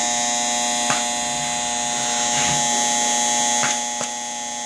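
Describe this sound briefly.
Yaskawa Motoman robot arm running.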